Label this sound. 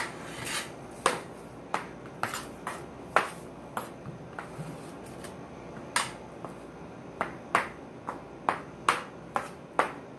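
hockey stick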